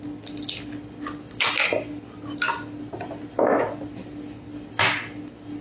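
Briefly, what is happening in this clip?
Eggs tapped and cracked against a glass bowl and their shells dropped into a small glass dish: about ten separate sharp taps and clinks of shell on glass.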